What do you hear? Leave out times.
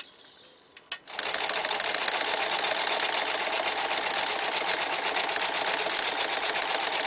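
Frister & Rossmann 503 electric sewing machine stitching through a thick leather strap with its rolling foot, a fast, steady run of needle strokes. It opens with a few clicks as the foot is fitted.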